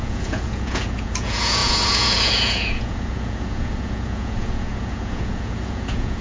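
One long breathy hiss of a vape hit, drawn or blown through a rebuildable atomizer with its airflow wide open, about one and a half seconds in and lasting just over a second. Under it runs a steady low fan hum, with a few faint clicks and knocks.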